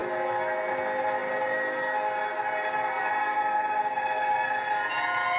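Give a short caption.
Amplified strings of a stripped grand-piano frame, worked by hand to make layered, sustained drone tones that shift slowly.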